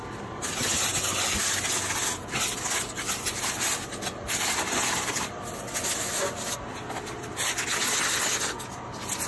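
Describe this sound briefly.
Snack packets and plastic wrappers rustling and crinkling as they are handled and set on a snack cart, with scattered light clicks and taps.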